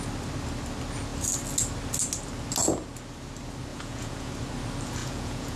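About five small, sharp metallic clicks from a Synchro-Compur leaf shutter's levers being worked by hand while it is set up for a self-timer test. The loudest click comes near three seconds in.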